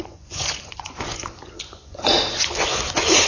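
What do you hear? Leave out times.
Close-miked eating by hand: a steady run of chewing, lip smacks and crunching as mouthfuls of rice and fried potato are eaten.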